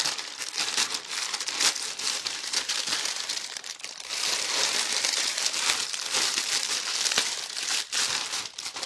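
Plastic packaging crinkling and crackling as it is handled: a white poly mailer is torn open by hand, then the clear plastic bag holding the shirt rustles as it is pulled out and handled.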